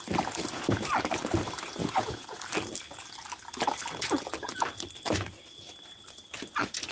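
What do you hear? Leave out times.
Domestic ducks and chickens dabbling and splashing at a shallow water tub: small irregular splashes and bill clicks, with a few soft bird calls.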